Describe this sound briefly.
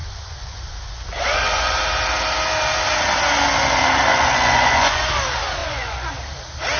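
Milwaukee M18 FUEL 14-inch cordless electric chainsaw cutting a fallen log. It runs in four bursts of high motor whine, one long and three shorter, and its pitch sags and wavers as the chain bites into the wood.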